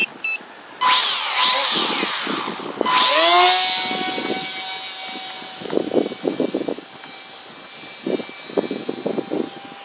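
WLtoys F949 model plane's small electric motor and propeller. The pitch swoops up and down, then rises sharply to full throttle about three and a half seconds in, and settles into a steady whine that fades as the plane flies away.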